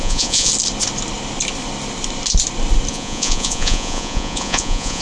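Light, irregular clicks and taps from a Posca paint marker being handled and shaken to prime it.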